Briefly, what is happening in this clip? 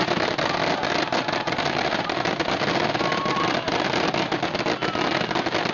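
Fireworks barrage: many shells and ground effects firing and bursting in rapid succession, blending into a continuous dense crackling rumble, with a few short whistles gliding in pitch.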